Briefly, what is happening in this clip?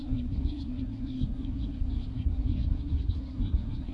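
A crystal singing bowl's steady, pure ringing tone sustains, while birds chirp rapidly and high over a low rumble.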